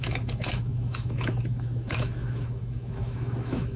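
Handling noise: scattered light clicks and taps, with one sharper click about two seconds in, over a faint steady hum.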